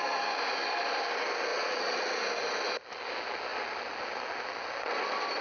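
Eton FR250 shortwave radio giving loud static hiss as it is tuned between stations. About two and a half seconds in there is a click and the hiss drops out briefly, coming back a little quieter and rising again about four and a half seconds in.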